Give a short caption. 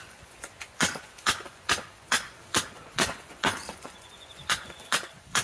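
Axe chopping a green banksia spoon blank on a chopping block.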